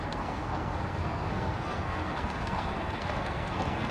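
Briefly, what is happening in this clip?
Steady rumble of a streetcar running along its rails.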